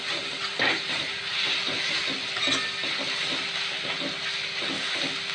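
Sliced onions and ginger-garlic paste sizzling in hot oil in a kadai, with a steel spoon scraping against the pan as they are stirred. A sharper scrape comes about a second in.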